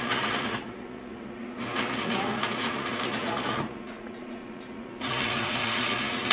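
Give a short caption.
Electric arc welding on steel roof framing.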